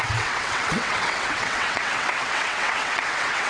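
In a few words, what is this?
applause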